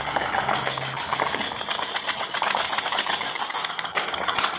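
Homemade candle-heated pop-pop steam boat running on water, its engine making a rapid, irregular ticking.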